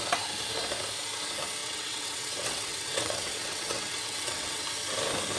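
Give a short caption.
Electric hand mixer running, its wire beaters whisking cake batter in a ceramic bowl, with a few sharp clicks.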